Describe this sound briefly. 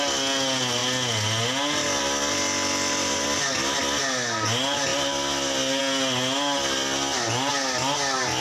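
Chainsaw cutting through fallen trees, its engine pitch repeatedly dropping under load and climbing back as it revs.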